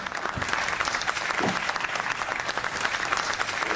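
An audience applauding steadily, with a couple of brief voices in the crowd.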